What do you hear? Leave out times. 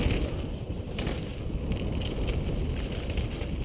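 Wind buffeting a GoPro microphone and the tyres and frame of a mountain bike rumbling and rattling down a dirt trail, with a few sharp clicks.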